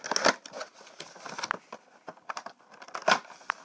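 A cardboard Funko Pop box with a plastic window being handled and opened: irregular crinkling, rustling and scraping of cardboard and plastic. The louder rustles come about half a second in and again just after three seconds.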